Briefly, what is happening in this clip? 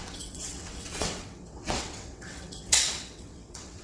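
Metal tools and parts clinking and knocking as they are handled.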